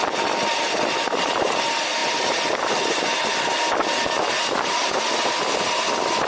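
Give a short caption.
Whine of a personal electric vehicle's motor while riding. It is one steady tone that slowly rises in pitch, heard over wind and road noise with frequent small rattles and knocks.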